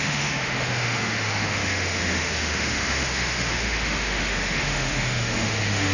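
Muddy flash-flood torrent rushing down a street: a steady, dense rushing noise with no breaks, and a faint low drone underneath.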